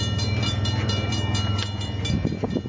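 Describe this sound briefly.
Coal train at a railroad grade crossing.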